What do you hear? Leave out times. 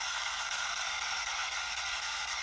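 P-SB7 spirit box scanning radio giving out steady white-noise static as it sweeps.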